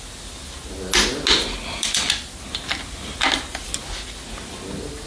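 Ratchet and socket on the camshaft sprocket bolts: a handful of sharp, irregular metallic clicks between about one and four seconds in.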